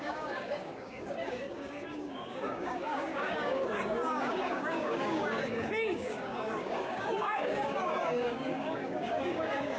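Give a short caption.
Many people talking at once in a large room.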